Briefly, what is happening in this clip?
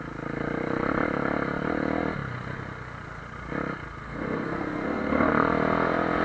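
Dirt bike engine being ridden hard, its pitch repeatedly climbing as it revs out and falling as the throttle shuts.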